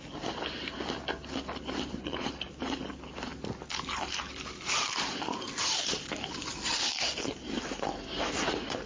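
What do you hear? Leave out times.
Close-up crunching and chewing of a crisp red apple: bites snap through the flesh and are chewed with wet, crackly crunches.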